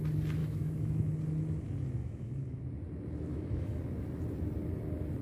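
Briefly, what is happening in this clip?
Steady low drone of an engine running, a hum with several steady pitches.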